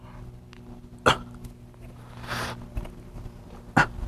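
A man breathing hard while working through a bench ab exercise: two short, sharp puffs of breath, about a second in and near the end, and a longer breathy exhale between them.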